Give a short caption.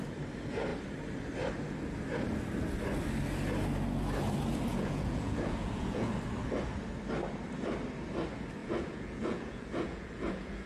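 Steam locomotive pulling away.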